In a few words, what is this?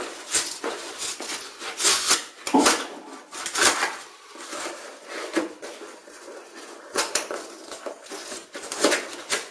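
cardboard box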